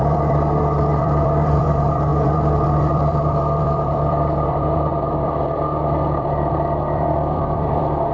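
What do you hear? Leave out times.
Diesel engine of a remote-controlled padfoot (sheepsfoot) trench roller running steadily as the machine drives over loose dirt to compact it.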